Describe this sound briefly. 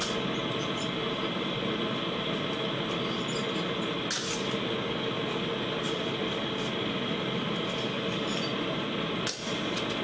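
Gas torch flame burning with a steady rush while a long steel rod is heated in it, with a few short metallic clicks.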